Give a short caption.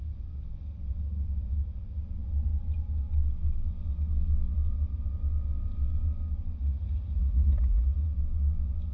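Land Rover Discovery driving over soft sand, heard from inside the cabin: a steady, heavy low rumble with the engine note rising and falling as it goes.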